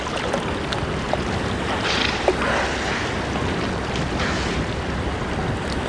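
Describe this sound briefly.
Wind and waves slapping around a small boat on open water, with several short whooshes as belugas surface and blow close alongside.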